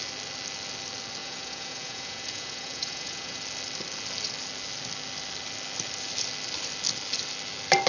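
Thin sugar syrup boiling in a steel pot with a steady bubbling hiss, stirred with a wooden spoon that scrapes and ticks lightly. A few sharp knocks come near the end.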